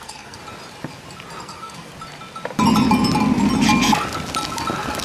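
Bells on a goat herd clinking and tinkling irregularly as the animals move, faint at first and louder from about three seconds in, with a low noise for about a second after that rise.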